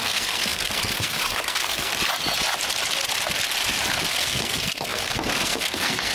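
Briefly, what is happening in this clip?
Roof tear-off: old asphalt shingles being scraped up and dropped, a steady crackling, rattling clatter dotted with many small knocks.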